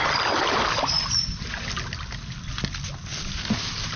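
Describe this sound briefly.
Water splashing and sloshing in the shallows as a hooked pike of about 70 cm is brought in to the bank.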